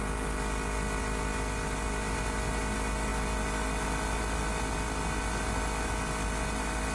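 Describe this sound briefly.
Honda CBR250RR's parallel-twin engine running at a steady engine speed while the bike rides along.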